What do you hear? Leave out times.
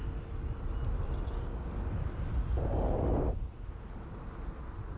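Low rumble of wind and travel noise on the microphone of a camera moving along a street.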